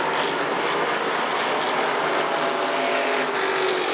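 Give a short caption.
Pure stock race cars racing on a dirt oval, their engines running hard at a steady loud level.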